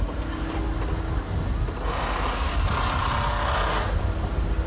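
Ford Mustang rolling slowly over brick pavement: a low rumble from the car, with a steady hiss for about two seconds midway that cuts off suddenly.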